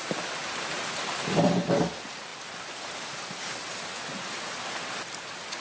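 Steady hiss of film-soundtrack ambience, with one short voiced sound, like a grunt or murmur, about one and a half seconds in.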